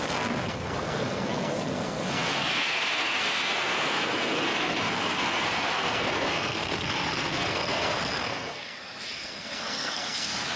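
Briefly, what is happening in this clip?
F/A-18 jet engines running on a carrier flight deck: a loud, continuous rushing roar that shifts abruptly several times.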